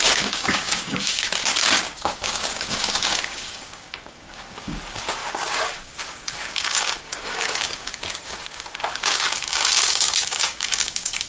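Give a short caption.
Thin plastic film and packaging of a glass screen protector crinkling and rustling in the hands, in dense, rapid crackles.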